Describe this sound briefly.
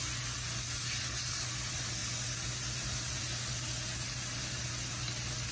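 Raw marinated pork chops sizzling on a hot griddle as they are laid on it season side down with tongs.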